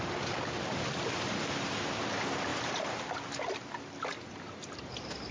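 Sea surf washing over a sandy beach, a steady rush of water that eases off about three and a half seconds in, with a few brief sharper sounds as it fades.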